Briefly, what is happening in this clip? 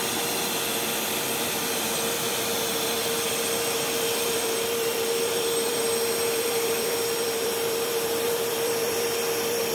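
Eureka Lightspeed 4700 upright vacuum starting up and running steadily, with a strong steady whine over the rush of air; its brush roll cannot be switched off and spins throughout.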